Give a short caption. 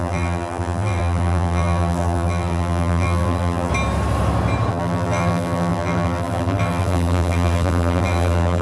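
Amtrak Pacific Surfliner passenger train departing, led by an F59PHI diesel locomotive: the engine drone grows louder as it comes past.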